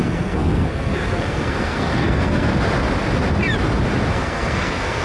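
Steady rushing noise of wind and surf, with wind buffeting the microphone. A few faint, short high chirps come through around the middle.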